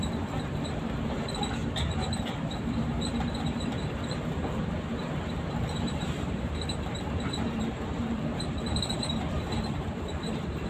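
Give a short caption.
Cabin noise of a moving coach bus: a steady engine drone and road noise, with short high-pitched squeaks from the body coming and going.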